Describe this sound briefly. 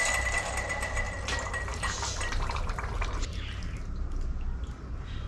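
A red-hot spring-steel spear tip being quenched in a can of quenching liquid, hissing and crackling fiercely.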